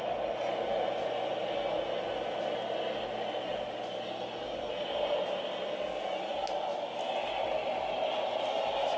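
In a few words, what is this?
noise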